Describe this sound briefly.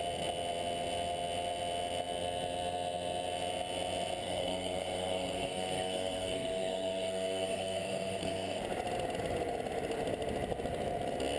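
The 50cc two-stroke engine of a 1971 Tunturi Maxi moped running under way.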